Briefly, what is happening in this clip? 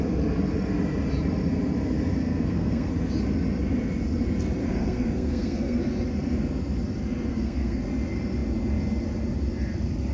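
Distant engine noise.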